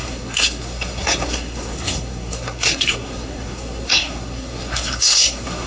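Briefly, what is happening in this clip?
Metal forks clinking and scraping against plates in a string of scattered sharp clinks, a few with a short ring.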